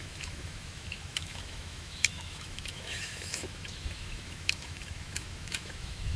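People chewing and biting braised pig head meat, skin and cartilage, making scattered sharp clicks and wet smacks.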